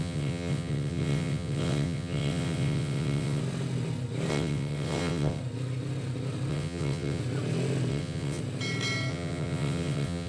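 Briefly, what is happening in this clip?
Yamaha Vega ZR-based 200cc four-stroke engine with a swapped Mio cylinder, running.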